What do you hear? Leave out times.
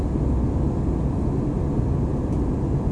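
Airbus A320neo engine and airflow noise heard from a cabin seat beside the wing during the climb after take-off: a loud, steady, deep drone.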